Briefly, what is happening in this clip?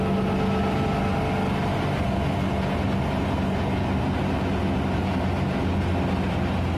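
VW Super Beetle Baja Bug's air-cooled flat-four engine running steadily under way, heard from inside the cabin.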